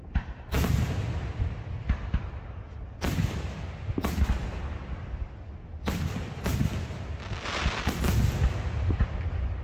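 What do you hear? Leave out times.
Fireworks display.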